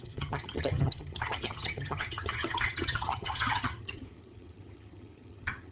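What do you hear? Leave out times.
Kitchen prep sounds.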